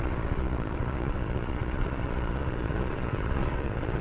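TVS Apache RR 310's single-cylinder engine running steadily at low speed as the motorcycle rolls slowly.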